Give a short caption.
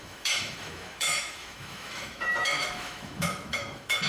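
A spoon scraping and knocking against glass bowls while a blended oat mixture is emptied from one into another.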